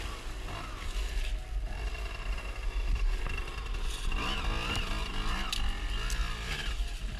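Trail motorcycle engine revving up and down in repeated surges as the bike is worked up a steep dirt bank, over a steady low rumble.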